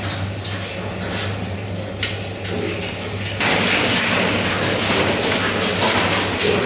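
Pig shed ambience: a steady low electrical or fan hum under a noisy hiss, with scattered light clicks and clanks from piglets in wire cages, and a short high squeak near the end. The noise steps up abruptly about three and a half seconds in.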